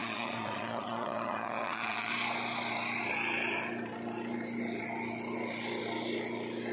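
Small petrol engine of a portable rail-track machinery unit running steadily, with a rushing noise over it that swells about two seconds in.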